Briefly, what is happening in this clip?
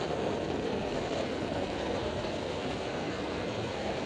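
Wind rushing over the camera microphone on a Yamaha FZ6-R motorcycle moving at road speed: a steady noisy rush that swells and eases a little, with no clear engine note standing out.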